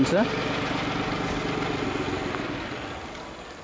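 A motor vehicle engine running steadily, gradually fading away over the last couple of seconds.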